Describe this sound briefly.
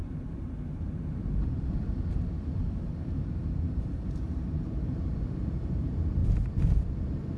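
Car driving slowly.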